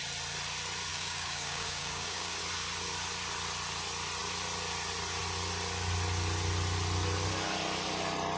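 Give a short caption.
Engine-driven circular-blade swing sawmill, a homemade copy of a Lucas Mill, running with its blade cutting lengthwise through a log: the engine's steady drone under the loud hiss of the blade in wood.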